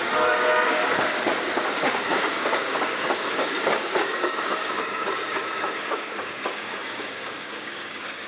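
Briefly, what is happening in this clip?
Amtrak passenger coaches rolling past close by.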